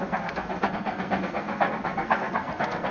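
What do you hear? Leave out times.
Class 50 steam locomotive 50 3708, a two-cylinder 2-10-0, working hard as it approaches. Its exhaust chuffs in quick, even beats with a steam hiss, growing steadily louder.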